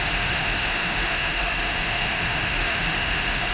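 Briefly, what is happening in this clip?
Wind rushing over the microphone and a Honda sportbike's engine running at a steady cruising speed, with no shifts or revs.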